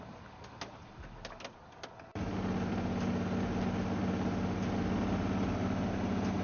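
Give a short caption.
Boat's outboard motor running.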